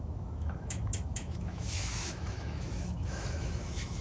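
A few light clicks about a second in and a brief scrape about two seconds in, from parts and tools being handled on a partly dismantled ATV engine, over a steady low hum.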